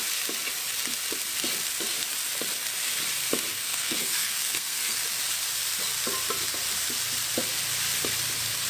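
Vegetables sizzling in a wok while a wooden spatula stirs them, scraping and knocking against the pan a few times a second, with one sharper knock near the end.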